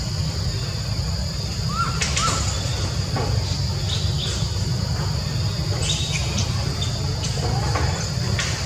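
Outdoor ambience dominated by a steady, high-pitched insect drone, with a low rumble beneath it. A couple of short chirps come about two seconds in, and faint clicks are scattered through.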